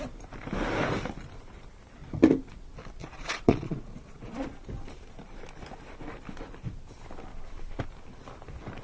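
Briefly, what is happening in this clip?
Scattered knocks, clunks and clatter of hand tools being handled at a sheet-metal air handler.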